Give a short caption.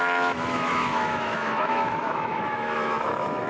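Superstock 1000 racing motorcycle engines running hard up a hill-climb course, the note stepping between gears.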